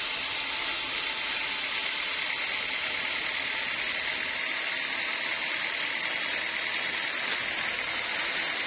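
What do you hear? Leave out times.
Band sawmill blade cutting lengthwise through a large teak log, making a loud, steady hissing rush of sawing.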